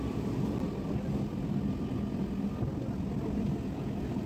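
A moving passenger train heard from inside the carriage: a steady low rumble with a constant fast rattle.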